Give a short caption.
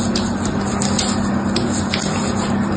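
A small blade scratching lines into a bar of dry soap: a continuous scratchy scraping dotted with tiny crackling clicks, over a steady low hum.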